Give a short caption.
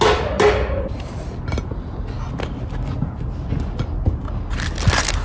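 Scattered light clicks and rustles of handling at a table: baked buns lifted from a paper-lined baking tray and set on a plate.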